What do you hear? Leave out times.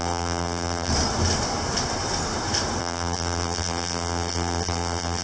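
Cabin noise of a double-decker bus cruising on an expressway.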